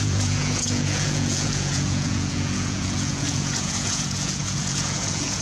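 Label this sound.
engine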